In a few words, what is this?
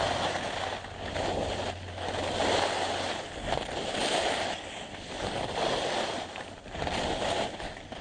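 skis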